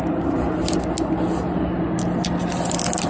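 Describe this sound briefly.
Thin clear plastic sleeve crinkling and rustling, with scattered sharp clicks, as a hard plastic PSA graded-card slab is slid out of it. A steady low hum runs underneath.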